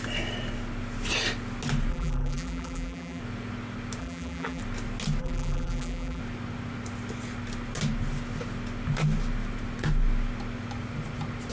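Trading cards being handled and slid into plastic card sleeves and rigid top loaders: scattered light clicks and taps of plastic and card, with two louder knocks about three-quarters of the way through. A steady low electrical hum runs underneath.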